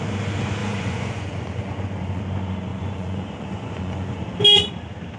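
A vehicle driving steadily, its engine and road noise making a constant low drone. A little under five seconds in, a horn gives one short beep, the loudest sound here.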